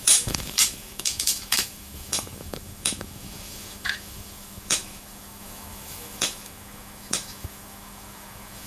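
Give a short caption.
A dozen or so sharp, irregular plastic clicks and taps as a 9V battery, cable plugs and a battery-box cover are handled and set down on a hard stone floor.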